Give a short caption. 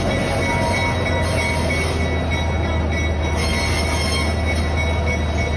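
Steady rumble of a train car rolling along the track, heard from on board.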